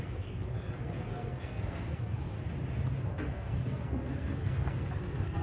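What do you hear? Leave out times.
Brisk footsteps of people walking across a hard floor, over a steady low rumble, with voices in the background.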